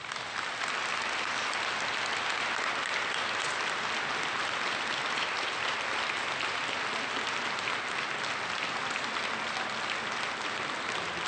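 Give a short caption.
Sustained applause from a large audience, starting abruptly and holding steady.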